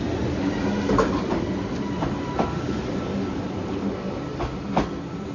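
Kintetsu 16000 series electric limited express pulling out of the station past the platform, with a steady running noise and its wheels knocking over rail joints several times.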